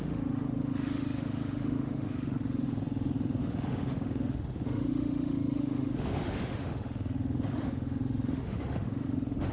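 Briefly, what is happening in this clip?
Steady low drone of a car's engine and road noise heard inside the cabin.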